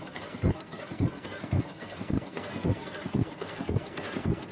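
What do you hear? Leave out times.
HTD PM001-01-40 3-ply mask earloop welding machine running in production.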